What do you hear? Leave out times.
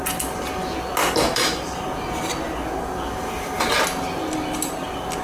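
Hard plastic clicks and knocks from the parts of a snap-fit plastic 767-300 display model being handled and the wing pushed into its fuselage slot.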